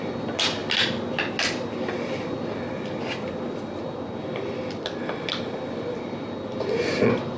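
Fork clicking and scraping against a mini pie's crust and its foil tin as the pastry is cut. The clicks are sharp and come in short runs, a handful about half a second in and another cluster near the end.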